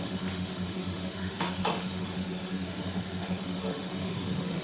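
Wok-kitchen noise: gas burners and a fan running steadily with a low hum, and two sharp clanks of metal on a wok in quick succession, a little over one and a half seconds in.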